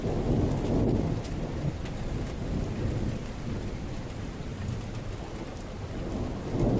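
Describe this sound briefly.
Steady heavy rain.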